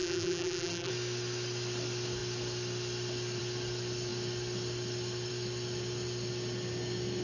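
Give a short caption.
Electric train standing still, its onboard equipment giving a steady hum with one clear held tone and a hiss on top.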